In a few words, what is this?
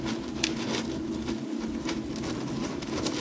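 kitten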